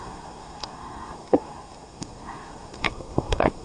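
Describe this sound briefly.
Muffled underwater sound picked up by an action camera in its waterproof housing: a steady dull hiss with about ten sharp clicks and knocks scattered through it.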